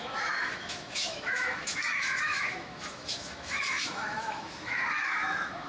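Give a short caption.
Crows cawing over and over, harsh short calls in loose runs.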